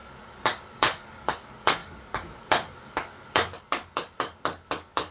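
Wooden mallet striking a guitar truss rod down into the routed channel of a wooden neck: a series of sharp knocks, about fifteen, coming faster toward the end. The rod is overly tight for a channel of the wrong size, so it is being forced in like a wedge.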